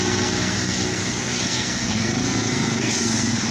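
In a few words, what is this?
rooster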